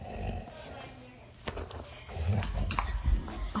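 A dog growling in play while tugging hard on a toy in a tug-of-war, with a few knocks and bumps from the tussle.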